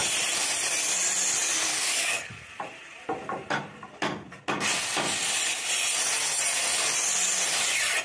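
Small handheld electric circular saw cutting into a wooden window-frame timber, two cuts of about three seconds each, with a few knocks of the wood and tool between them and near the end.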